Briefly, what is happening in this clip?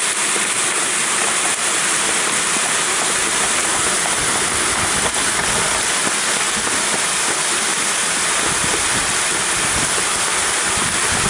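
Torrential rain falling steadily.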